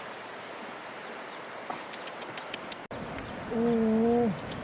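Steady rush of flowing river water, with a few faint clicks from rope and bamboo being handled. About four seconds in comes a short, steady-pitched vocal sound, the loudest moment.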